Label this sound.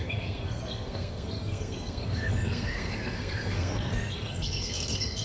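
bird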